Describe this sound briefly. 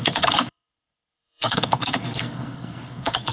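Typing on a computer keyboard, picked up through an open microphone: irregular key clicks in quick runs over a faint low hum.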